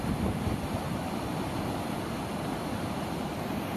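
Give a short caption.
Muddy flash-flood water rushing steadily down a rocky gully, a continuous even rush of turbulent water over stones.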